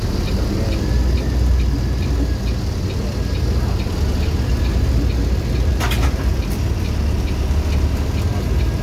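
Vehicle engine running steadily, heard from inside the cab while driving slowly, with a light regular ticking about three times a second. A short sharp noise about two-thirds of the way in.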